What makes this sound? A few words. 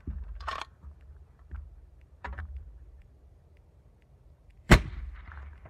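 suppressed rifle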